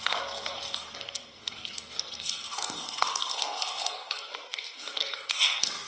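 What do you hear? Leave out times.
Close-miked mouth sounds of eating a soft, creamy dessert: a quick run of short clicks and chewing sounds.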